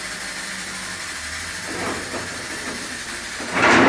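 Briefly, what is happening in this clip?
Propane forklift's engine running steadily as it drives carrying a bin.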